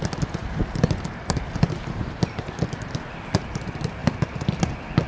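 Footballs being kicked during a training session: many irregular sharp knocks and thuds, some near and some distant, over a low outdoor rumble.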